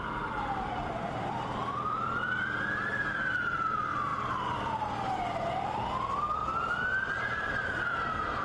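Emergency vehicle siren in a slow wail, its pitch rising for about two seconds and falling for about two and a half, over and over. Beneath it is the steady low rumble of street traffic.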